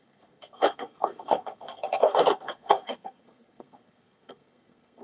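Small cosmetic packages and samples clicking and rattling as they are rummaged through in a box. A dense flurry of clicks starts about a second in and lasts a couple of seconds, followed by a few scattered ticks.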